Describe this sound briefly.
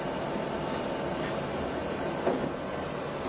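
Heckert CW 1000 horizontal machining centre running.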